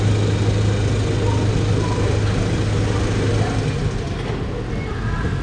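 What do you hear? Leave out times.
A steady low machine hum over a constant background rumble.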